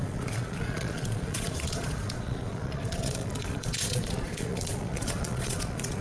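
Thin clear plastic sleeve crinkling as it is handled and pulled off a sunglasses arm, with one sharper click about four seconds in.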